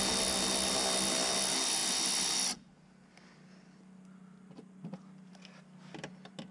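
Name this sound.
cordless ratchet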